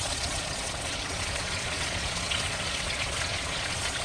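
Flour-coated chicken breast strips deep-frying in a pot of hot oil, with a steady sizzle.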